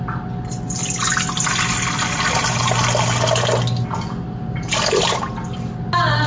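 Water poured from a measuring cup into an empty stainless-steel stand-mixer bowl, splashing and trickling for about three seconds. A short knock follows, then a brief squeaky scrape as the next ingredient is handled, over a steady low hum.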